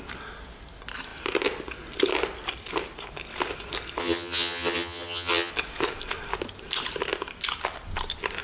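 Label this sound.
chewing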